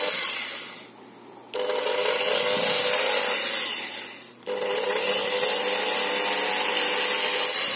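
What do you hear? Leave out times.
Electric motor of the opened Alesya-300 kitchen mixer whirring in repeated runs, started and stopped again and again, dying away each time it is cut off.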